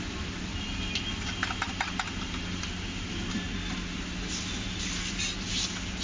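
Food on a hot flat iron tawa griddle sizzling, with a few sharp clicks of a steel spoon about two seconds in, then hissy scraping near the end as a runny mixture is poured onto a roti and spread with the spoon. A steady low hum runs underneath.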